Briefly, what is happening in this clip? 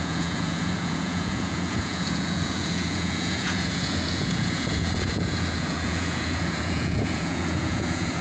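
An engine running steadily at an even pitch.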